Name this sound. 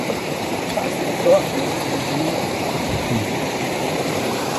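stream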